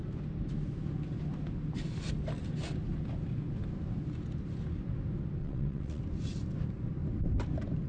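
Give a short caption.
Metal sand scoop being driven into beach sand and lifted out.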